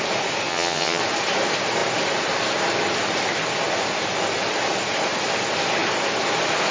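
Heavy rain falling steadily on a window, an even, unbroken hiss with no single drops or thunder standing out.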